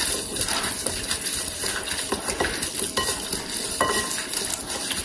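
Gloved hands tossing oiled, seasoned potato wedges in a glass bowl: a faint, soft wet shuffling with scattered light clicks of wedges against each other and the glass.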